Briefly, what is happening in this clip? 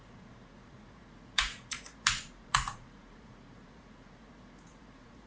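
Computer keyboard keys struck in two short bursts.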